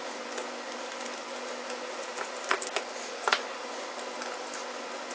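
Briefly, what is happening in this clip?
Light clicks and taps of electrical receptacles and stiff copper wire being handled on a workbench.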